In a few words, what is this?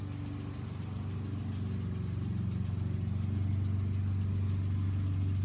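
lawn mower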